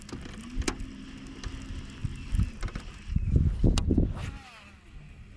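An angler casting a baitcasting rod and reel: sharp reel clicks, a short steady hum lasting about two seconds, then a loud rustle of jacket sleeve brushing right against the chest-mounted camera about three seconds in.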